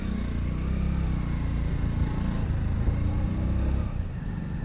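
Hero Splendor motorcycle's single-cylinder four-stroke engine running steadily as the bike rides along, heard from the bike itself.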